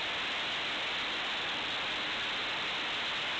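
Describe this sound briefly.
Loud, steady rushing noise of wind and propeller wash on a camera mounted under a small propeller aircraft's wing during the takeoff run and climb.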